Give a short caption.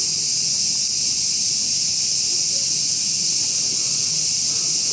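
A steady, high-pitched chorus of insects chirring, with a few faint clicks over it.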